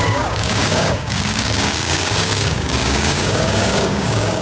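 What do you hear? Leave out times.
Full-size V8 pickup truck engines revving hard in a demolition derby, their pitch rising and falling again and again.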